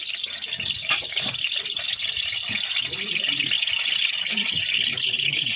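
Oil sizzling steadily in a kadai over the fire, with a single sharp click about half a second in.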